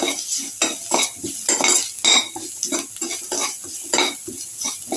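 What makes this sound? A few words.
spatula on pan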